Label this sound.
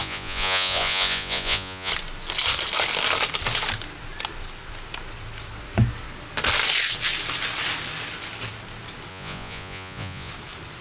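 card pack wrapper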